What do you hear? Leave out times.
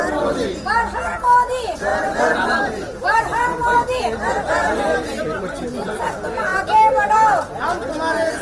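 Several people's voices talking over one another: the chatter of a group walking together.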